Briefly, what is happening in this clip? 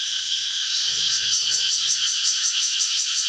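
Dense, steady chorus of calling insects in tropical forest, high-pitched and pulsing quickly and evenly.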